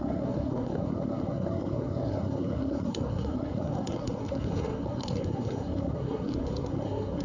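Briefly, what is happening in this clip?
Small boat engine running steadily at low speed, with scattered light clicks and taps.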